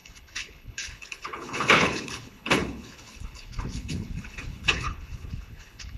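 A run of knocks and bangs, the two loudest about two seconds and nearly three seconds in.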